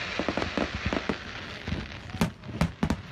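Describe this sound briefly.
Aerial fireworks display.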